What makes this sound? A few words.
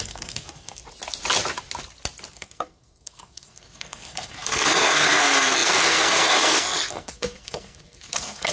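chainsaw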